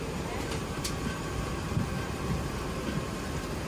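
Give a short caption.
Steady low drone of an Airbus A380 cabin in flight.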